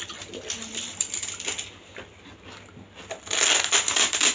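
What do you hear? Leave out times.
Close-miked chewing of a whole pani puri: the crisp hollow puri shell crunching and crackling with wet squishing of the filling and spiced water, in irregular bursts.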